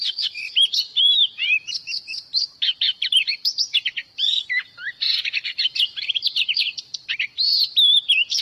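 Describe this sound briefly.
Oriental magpie-robin singing: a fast, varied run of whistles, trills and chattering notes with hardly a pause.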